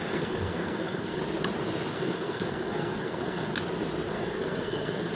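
Steady hum and hiss of a running room fan, with two brief sharp clicks from a pen and the book's pages being handled, about one and a half and three and a half seconds in.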